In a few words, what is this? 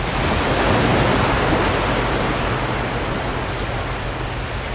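ocean waves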